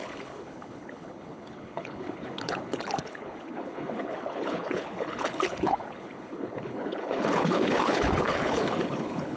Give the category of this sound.
Soundscapes > Nature